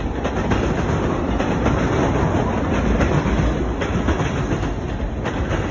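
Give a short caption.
Norfolk Southern manifest freight train's cars rolling past: a steady rumble of steel wheels on rail with repeated clicking over the rail joints.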